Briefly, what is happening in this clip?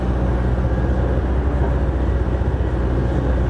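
Kobelco SK200 crawler excavator's diesel engine running steadily under load, with a droning pitched tone from the machine that shifts slightly in pitch as it digs and loads soil.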